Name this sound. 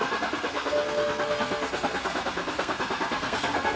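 car engine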